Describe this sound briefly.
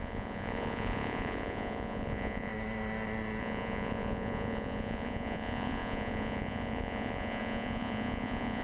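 Dirt bike engine revving up and down repeatedly as the throttle is worked while riding through snow.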